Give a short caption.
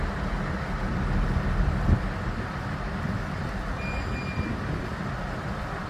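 Large crawler crane's diesel engine running steadily with a low rumble as it holds a steel footbridge span on its hook.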